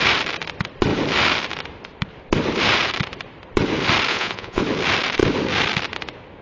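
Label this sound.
firework cake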